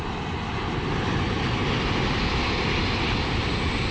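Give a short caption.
Taiwan High Speed Rail 700T electric trainset passing at high speed.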